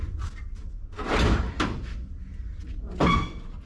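Three knocks and clanks of sheet metal as a pickup's radiator core support is shifted against the front end; the last, near the end, is the loudest and rings briefly.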